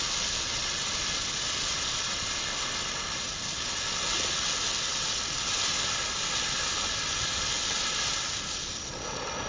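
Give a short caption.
AFW Black Out fountain firework burning with a steady spark-spraying hiss.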